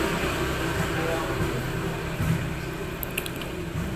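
Steady low background hum with faint hiss, and a few faint light ticks late on.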